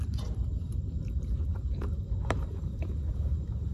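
A person chewing a mouthful of crispy sweet-and-sour fried pork (guobaorou), over a steady low rumble. There are a few small clicks, and a sharper one about two and a half seconds in.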